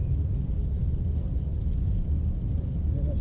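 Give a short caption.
Steady low rumble of wind buffeting the camera's microphone on an open boat deck.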